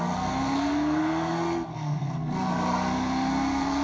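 Car engine accelerating hard, its pitch climbing, with a quick gear change just under two seconds in before it pulls and climbs again.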